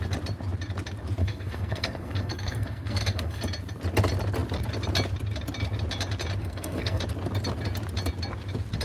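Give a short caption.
A loaded hand trolley's wheels clattering and rattling over the pavement as it is pulled along, over a steady low rumble.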